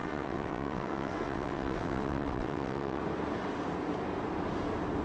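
Steady rushing outdoor noise on a ship's deck with a faint steady hum running through it, even throughout.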